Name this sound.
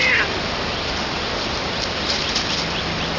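cat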